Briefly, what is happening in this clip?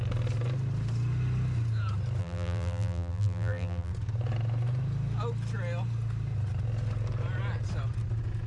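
Polaris 500 Crew side-by-side's engine running steadily as it drives along a wooded trail. For a stretch early on the engine note turns into a fast, even throb.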